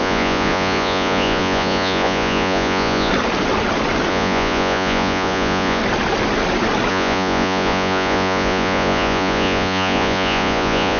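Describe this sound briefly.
Steady, even rushing noise like a flowing stream, with faint high chirps now and then.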